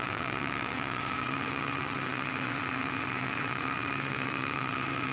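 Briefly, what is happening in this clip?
Tractor diesel engine running steadily under way, heard from the driver's seat.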